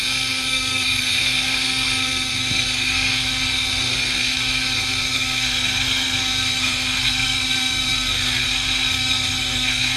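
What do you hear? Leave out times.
Small portable bottle blender running steadily as it blends milk, its motor giving a constant high whine.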